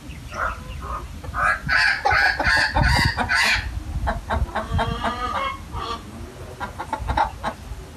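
Mother hen clucking: a rapid run of short clucks, loudest about one and a half to three and a half seconds in, then a longer call and scattered clucks.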